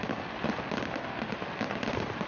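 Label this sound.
fireworks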